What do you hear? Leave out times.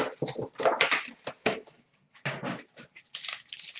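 Wrappers of Upper Deck hockey card packs being torn open and crinkled by hand, in irregular crackling bursts with short pauses between them.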